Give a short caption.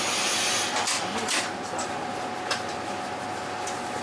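Stuttgart Stadtbahn light-rail train pulling into a station platform.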